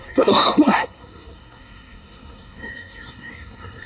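A man's short, hoarse, cough-like vocal burst about half a second in, then quiet outdoor ambience with faint bird chirps.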